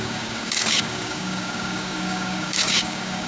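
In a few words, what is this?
camera shutter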